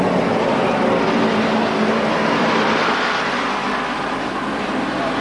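Honda production racing motorcycle at full racing speed, its engine note shifting in pitch as it is revved and changes gear. It is loudest at the start as the bike goes by close.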